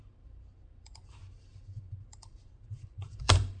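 Computer mouse clicking: a few faint clicks about a second in and just past two seconds, then one louder, sharper click near the end, over a low steady hum.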